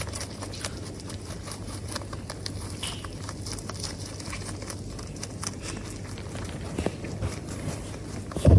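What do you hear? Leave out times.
A rabbit chewing and tearing a leaf of Chinese broccoli (gai lan): a quick, irregular run of crisp crunching clicks, with a few louder bites and short pauses.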